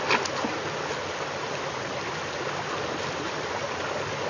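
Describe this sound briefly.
Steady rush of spring-fed water in a pool, with a couple of sharp splashes as a dog paddles and climbs out onto the rock ledge.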